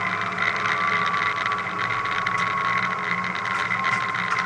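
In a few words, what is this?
race car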